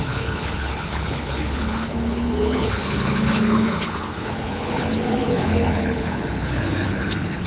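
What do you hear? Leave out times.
Road traffic going by, with a vehicle horn tooting. The engine rumble swells several times as vehicles pass.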